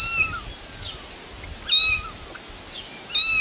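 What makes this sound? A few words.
kitten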